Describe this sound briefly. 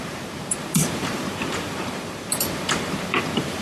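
Computer keyboard keystrokes and mouse clicks.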